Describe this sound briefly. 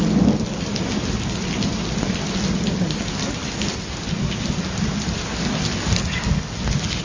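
Steady rain falling.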